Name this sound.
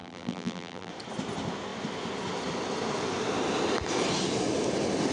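electric train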